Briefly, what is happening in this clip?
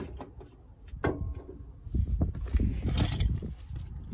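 Scattered metal knocks and clicks as a new front strut is worked by hand into the rusty steering knuckle collar, which is held open with a chisel.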